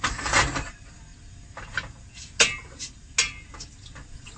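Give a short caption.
Wooden spatula knocking and scraping against a stainless steel pot while stirring.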